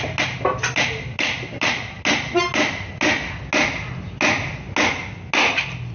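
Hammer driving nails into the planks of a small, rough wooden stool: a run of sharp, uneven blows about two a second, thinning out about a second before the end.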